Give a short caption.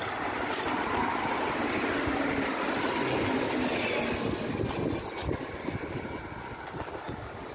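Rolling road noise while travelling along a street: a steady rumble with wind on the microphone.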